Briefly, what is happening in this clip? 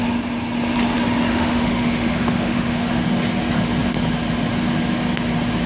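Steady hum and fan noise from a powered-on Husky Altanium Delta 2 hot-runner temperature controller on its Xf12 mainframe, holding one constant pitch, with a few faint clicks scattered through.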